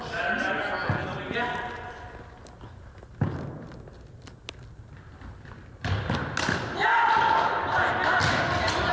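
Players' voices echoing in a gymnasium during an indoor cricket game, with a single thud about three seconds in, then loud shouting from about five and a half seconds in as play breaks out.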